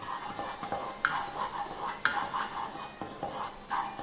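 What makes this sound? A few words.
spatula stirring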